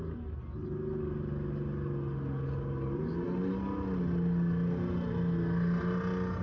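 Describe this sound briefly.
Heavy military vehicle engines running and revving as vintage army vehicles drive past on a dirt arena, the engine pitch rising and falling with the throttle.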